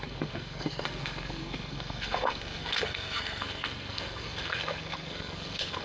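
Footsteps and brushing through forest undergrowth: an irregular run of crackles and snaps from leaf litter, twigs and stems as people walk along a damp trail.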